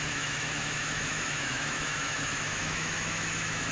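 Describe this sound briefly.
FPV drone's electric motors and propellers whining, heard close from its onboard camera. The pitch wavers up and down as the throttle changes, with a steady high whine above it.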